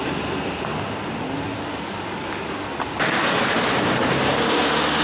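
Rigi cogwheel train passing close by at the level crossing: a sudden loud rush of noise sets in about three seconds in as the car reaches the microphone and goes on to the end.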